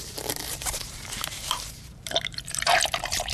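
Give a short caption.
Milky rice drink poured from a plastic bottle into a tall glass, a steady stream whose pitch rises as the glass fills.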